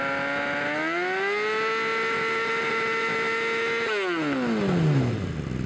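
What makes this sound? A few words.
motorcycle exhaust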